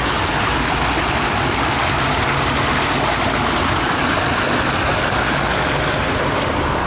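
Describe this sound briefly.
Water running down a small rock cascade into a pond.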